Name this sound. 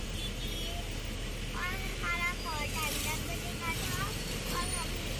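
auto-rickshaw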